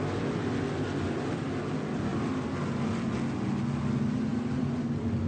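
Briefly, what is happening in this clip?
A pack of winged 305 sprint cars racing on a dirt oval, their V8 engines running loud and continuously, the engine notes rising and falling as cars pass.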